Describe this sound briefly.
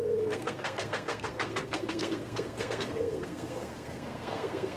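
Domestic pigeons cooing over and over in low, wavering coos.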